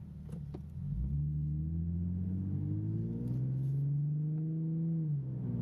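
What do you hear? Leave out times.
2009 Nissan 370Z's 3.7-litre V6 heard from inside the cabin, breathing through a Fast Intentions exhaust with carbon-fibre resonators and non-resonated high-flow cats.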